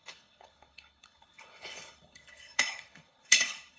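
Metal fork and spoon clinking and scraping against a ceramic plate while noodles are twirled: light scattered clicks, then two sharp ringing clinks in the last second and a half.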